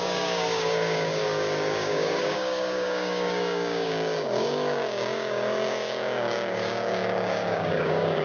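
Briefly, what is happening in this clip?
Racing drag boat engines running hard at high revs.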